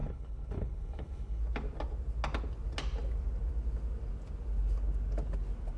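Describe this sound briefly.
Ratchet and Torx bit being fitted onto a seat belt anchor bolt: scattered, irregular metal clicks and taps over a steady low rumble.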